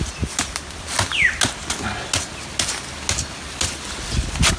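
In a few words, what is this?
machete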